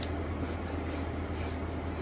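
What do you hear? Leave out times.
Graphite pencil shading on sketchbook paper.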